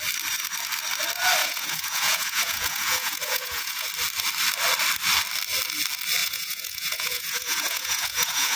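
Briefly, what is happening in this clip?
Stick (shielded metal arc) welding with an E6013 electrode on a carbon-steel pipe-to-flange joint: the arc burns with a steady, continuous crackle and sizzle throughout.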